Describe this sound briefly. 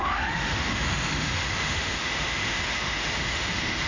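Boeing 747-400F leading edge flaps extending pneumatically on the ground: a loud, steady hiss of bleed air blowing into the pneumatic drive motor.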